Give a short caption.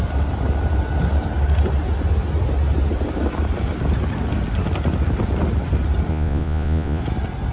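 Heavy wind buffeting on the microphone over the steady low rumble of a vehicle moving along a gravel road.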